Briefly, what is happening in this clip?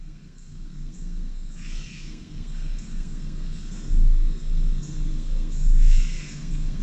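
Woodland birds calling.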